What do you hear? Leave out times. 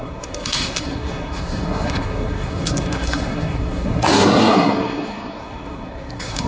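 Gunshots in an indoor range.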